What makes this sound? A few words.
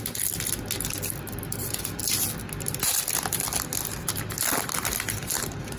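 card pack wrapper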